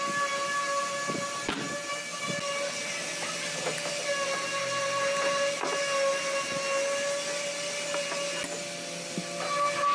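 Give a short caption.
A steady machine hum with a whine, as from an electric motor running, broken by a few sharp clicks and knocks as tools and wood are handled.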